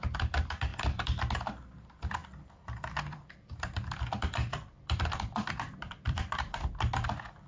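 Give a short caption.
Touch typing on a computer keyboard.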